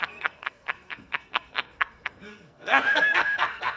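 A man laughing hard in rapid, even 'ha-ha-ha' pulses, about six or seven a second, that swell into a louder, higher burst of laughter about three seconds in.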